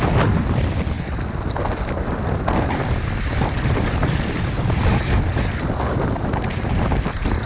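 Strong gusty wind buffeting the microphone with a heavy low rumble, over choppy water splashing around a kayak and its paddle.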